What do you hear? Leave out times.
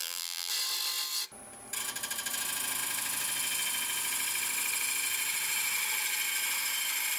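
Hollowing tool cutting the inside of an oak crotch hollow form spinning on a wood lathe.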